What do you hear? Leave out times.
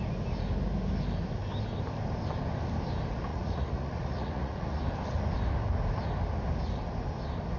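Rural outdoor ambience.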